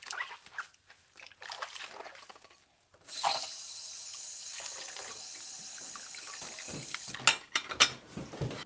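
Water running from a kitchen faucet into a sink. It comes on sharply about a third of the way in and runs steadily, with a few sharp knocks and clinks near the end.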